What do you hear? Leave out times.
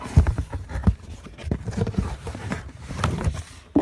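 Cardboard shipping box being handled and opened by hand: irregular knocks, scrapes and rustles of the cardboard and its flaps.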